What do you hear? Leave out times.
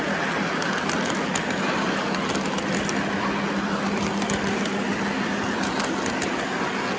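O-gauge model freight cars rolling past on three-rail track: a steady clatter of wheels over the rail joints with a constant low hum.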